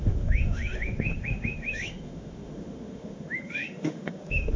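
Water sloshing and lapping against a plastic kiddie pool as a small dog paddles, with a bird chirping a quick run of rising notes about half a second in and a few more chirps near the end.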